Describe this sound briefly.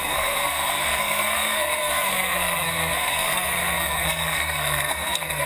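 In-cabin sound of an Alpine race car's engine revving hard, its pitch climbing and dropping again and again through gear changes and lifts, over a heavy rumble and rattle inside the car.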